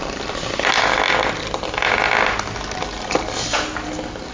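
Bristlebot running on a wooden tabletop: its small vibration motor buzzing and its toothbrush-head bristles rattling on the wood, loudest in two short stretches about a half and one and a half seconds in.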